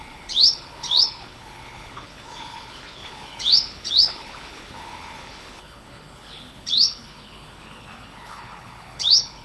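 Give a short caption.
Olive-backed sunbird (yellow-bellied sunbird) calling.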